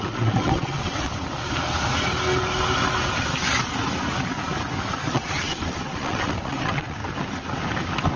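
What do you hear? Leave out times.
Bus in motion heard from inside: steady engine and road rumble with scattered rattles and knocks.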